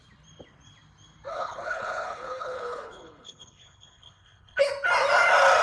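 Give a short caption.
Aseel roosters crowing again and again, about eight long crows spread through with short quiet gaps between them.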